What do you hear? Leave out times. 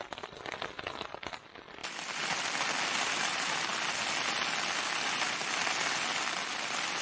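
Heavy rain falling on a tent's fly sheet, heard from inside. It starts as separate drops tapping.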